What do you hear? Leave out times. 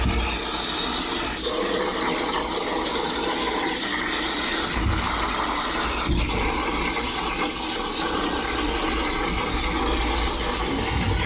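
CNC plasma cutter torch cutting steel plate over a water table: a steady hiss from the arc and air, with a few short low thumps along the way.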